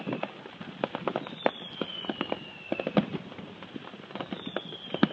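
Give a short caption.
Distant fireworks going off, a steady run of sharp pops and bangs.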